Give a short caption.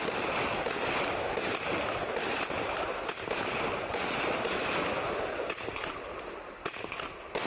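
Gemstone Ruby 88-shot firework cake firing shot after shot.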